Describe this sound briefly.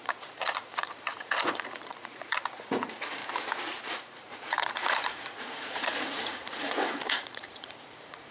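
Handling noises from a Nikon SB-600 Speedlight flash and its packaging.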